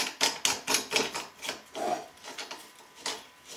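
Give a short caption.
Irregular clicks, taps and scrapes as hands work a lampshade's metal wire frame over a lamp socket and thread a plastic ring onto it.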